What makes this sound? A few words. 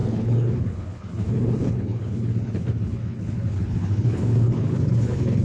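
engine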